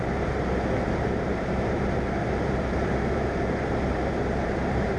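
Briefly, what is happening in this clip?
Cessna 172's piston engine and propeller droning steadily in cruise, heard from inside the cockpit.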